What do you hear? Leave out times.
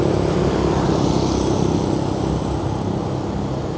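Road traffic: motor vehicle engines running, with several vehicles passing as swells of noise.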